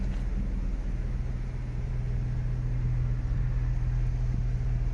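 Steady low hum with a faint hiss above it.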